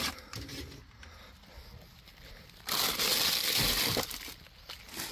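Plastic candy bags crinkling and rustling as they are handled and pulled from a cardboard box, loudest from about three seconds in, with a couple of soft knocks.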